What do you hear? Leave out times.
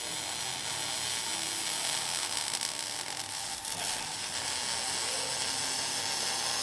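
MIG welding arc crackling steadily as exhaust tubing is welded.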